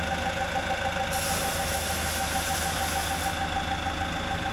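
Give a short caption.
Forklift engine running at idle, a steady hum with a slightly pulsing tone, while it holds a suspended hydrostatic pump.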